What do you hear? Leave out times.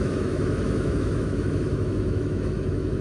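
CLAAS Mega 204 combine harvester running steadily while harvesting corn: a continuous engine and threshing-machinery drone with a constant held tone through it.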